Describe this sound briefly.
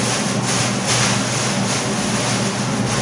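Gas stove burner hissing steadily under a pan of broth heating up, with faint irregular crackles from the pan.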